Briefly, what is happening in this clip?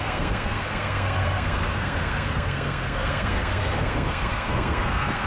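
International Scout's IH V8 idling hot with a rapid ticking and knocking noise that comes and goes, which the owner suspects is a failed camshaft bearing or rocker assemblies running dry.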